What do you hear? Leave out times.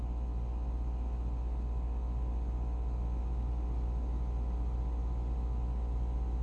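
Outdoor air-conditioning condensing unit of an R-410A system running: a steady compressor hum with the condenser fan.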